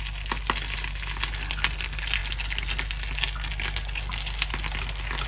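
Butter sizzling in a frying pan as minced lamb kebabs fry in it: a steady fine crackle with scattered small pops.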